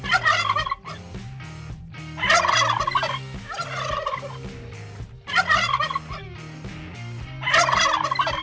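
Male turkey gobbling: a series of short, rattling gobbles about every two to three seconds.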